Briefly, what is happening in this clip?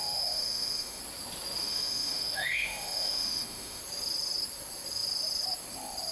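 Insect chorus.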